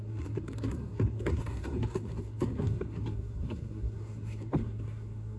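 Plastic UTV seat base being lowered and pressed into place, giving scattered light knocks and rattles and one sharp click about four and a half seconds in, with a steady low hum underneath.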